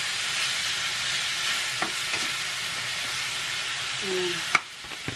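Ground meat sizzling and frying in hot oil in a frying pan, with a few sharp knocks of a wooden spatula against the pan. The sharpest knock comes near the end, just before the sizzle briefly drops away.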